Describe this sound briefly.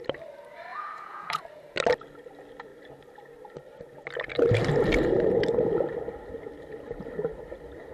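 Pool water heard through an action camera as it goes under and back above the surface: muffled gurgling and bubbling with louder surges of splashing, over a steady hum.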